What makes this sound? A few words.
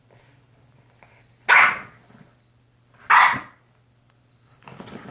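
dog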